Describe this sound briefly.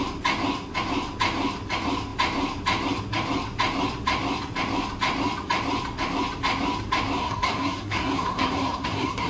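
Ceiling fan running.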